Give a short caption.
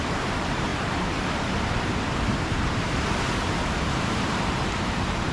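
Ocean surf breaking and washing through the shallows in a steady, loud rush.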